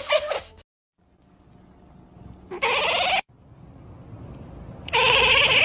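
Cat meowing twice: loud, drawn-out meows that rise in pitch, the second about a second long.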